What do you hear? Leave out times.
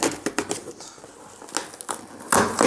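A small taped cardboard shipping box being torn open by hand: a series of sharp ripping and crinkling sounds of tape and cardboard flaps.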